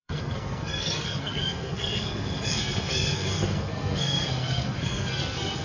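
Many short, high-pitched squealing calls, several a second and overlapping, starting about a second in over a steady low rumble, after a brief dropout at the very start.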